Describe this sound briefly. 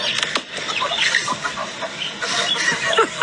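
A flock of chickens clucking, many short calls overlapping one another.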